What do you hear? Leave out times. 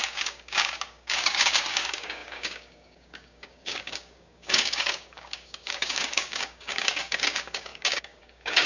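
Baking paper crinkling and rustling in irregular bursts as a raw pizza base on it is handled and pressed onto the grill tray.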